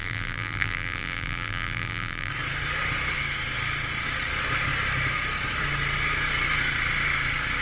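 Honda ATV's single-cylinder engine running steadily while riding, with a constant low rumble and a steady hiss.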